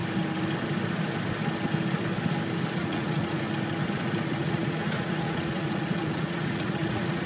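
Jeep 2.5L inline-four engine idling steadily with no knocking or ticking, just normal engine noise. The owner takes the cure to be sticky lifters freed by swapping a quart of oil for a quart of ATF.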